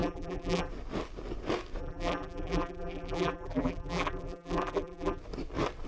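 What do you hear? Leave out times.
Close-miked biting and chewing of hard frozen ice mixed with passion fruit: a dense, continuous run of sharp crunches and crackles.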